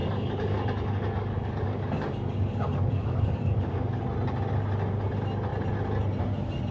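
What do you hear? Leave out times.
Sugarcane juice roller crusher running steadily as cane stalks are fed through its rollers, its drive giving a steady low engine hum.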